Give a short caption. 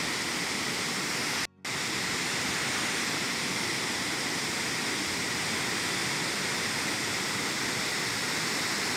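Steady roar of Dunhinda Falls, the water plunging into its pool.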